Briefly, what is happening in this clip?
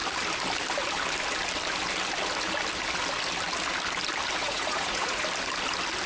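Shallow rocky stream: water running and trickling over stones, a steady rushing with many fine splashes.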